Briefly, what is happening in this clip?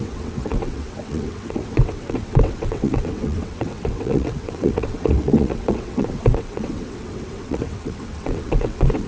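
Water lapping against a kayak hull at sea, with irregular knocks and taps on the boat.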